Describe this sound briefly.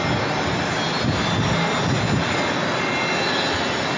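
Horizontal boring machine running, its spindle driving a twist drill into a large steel block: a steady machine and cutting noise.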